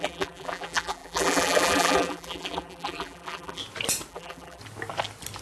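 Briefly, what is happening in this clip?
Close-miked eating of spicy seafood jjamppong ramen: wet chewing with many small clicks.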